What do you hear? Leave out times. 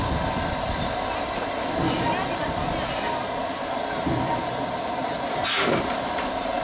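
Steam locomotive on a turntable with steam hissing steadily.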